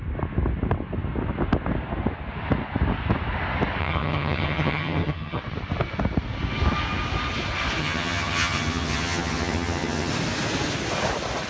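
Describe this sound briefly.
Emirates Boeing 777-300 jet airliner on landing approach, its engine roar growing louder as it closes in and passes low overhead, with a faint engine whine that sags slightly in pitch.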